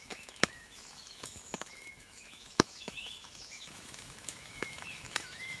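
Footsteps through forest undergrowth, with dry twigs snapping underfoot in a few sharp cracks. The loudest cracks come about half a second in and just under halfway through. Small birds chirp in short calls in between.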